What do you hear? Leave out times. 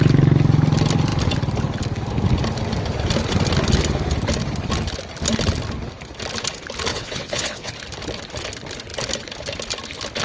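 Bicycle rolling over a rough gravel and concrete road, its parts rattling and clicking irregularly over the bumps.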